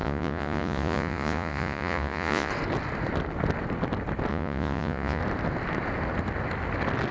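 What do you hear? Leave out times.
Steady wind noise buffeting the microphone of a bike-mounted camera while riding, mixed with bicycle tyres rolling on a gravel towpath and small rattles and ticks from the bike.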